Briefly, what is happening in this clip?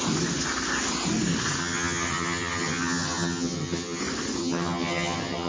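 Upholstery tool of a hot-water extraction machine pulled across fabric.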